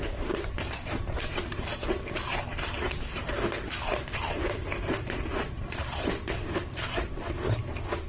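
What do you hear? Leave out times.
Close-up crunching and chewing of shaved ice: soft, irregular crunches one after another.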